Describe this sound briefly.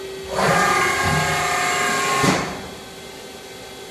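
Daewoo Puma 12L-B CNC lathe with a steady hum.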